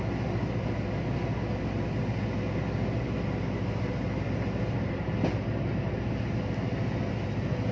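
Steady machinery drone with a few constant hum tones, and a single short click a little under five and a half seconds in.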